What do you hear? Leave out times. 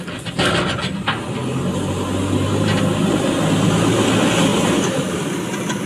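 JCB 4DX backhoe loader's diesel engine running and revving up and down in repeated swells as it works the hydraulics to lift and dump the front loader bucket.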